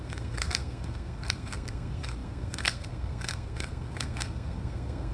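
A stickerless 3x3 speed cube being turned by hand through a quick sequence of layer turns, each turn giving a short sharp plastic click, about a dozen clicks in all, stopping shortly before the end.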